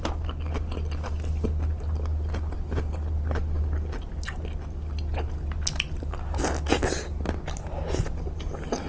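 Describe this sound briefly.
Close-miked chewing and biting of mouthfuls of rice and stew, a dense run of short wet clicks and smacks from the mouth, with a low steady hum underneath.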